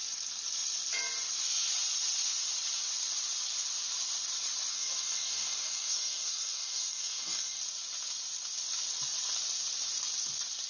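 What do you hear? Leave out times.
Beef roast searing in a hot cast-iron skillet: a steady sizzle of fat and juices, broken by a few sharp clicks as metal tongs and a knife touch the pan.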